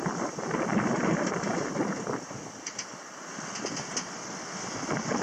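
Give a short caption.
Inside a sailing yacht's cabin while under way: a low hiss with scattered clicks and short squeaking creaks as the boat works in a gentle sea.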